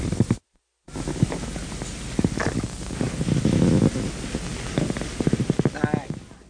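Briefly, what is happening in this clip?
Old camcorder field audio.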